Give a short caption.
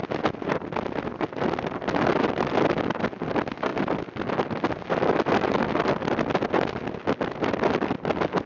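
Wind buffeting the microphone of a moving BMW F650 motorcycle, over the bike's running and road noise. The wind noise stays loud and unbroken, rising and falling rapidly.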